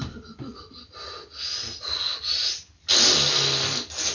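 A person making breathy, snorting mouth noises, then a louder hissing breath about three seconds in that lasts about a second.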